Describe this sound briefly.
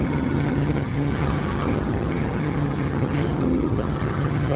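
Light-truck race truck's engine heard from inside its cab, running at part throttle with its pitch rising and falling as the driver works the throttle.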